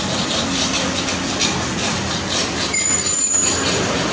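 Steady loud mechanical noise, with short high metallic squeals about three seconds in.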